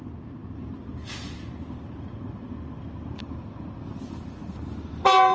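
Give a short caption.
GEU-40 diesel locomotive approaching slowly with a steady low engine rumble.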